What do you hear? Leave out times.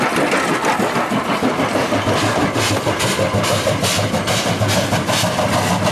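Loaded coal hopper wagons of a steam-hauled freight train rolling past close by, wheels and bogies clattering over the rail joints in a fast, continuous rhythm.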